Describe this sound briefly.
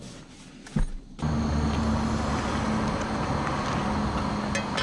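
Light handling rustles and clicks.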